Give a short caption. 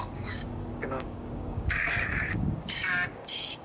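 Necrophonic ghost-box app playing through a phone's small speaker.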